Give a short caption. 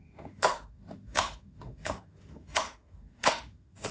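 Fingers pressing into glossy slime and pulling out again, each press giving a sharp, wet pop of air.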